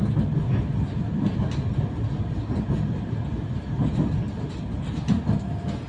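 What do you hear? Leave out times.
Cabin of a 71-932 Nevsky tram in motion: a steady low rumble of the wheels running on the rails, with a few sharp clicks from the track.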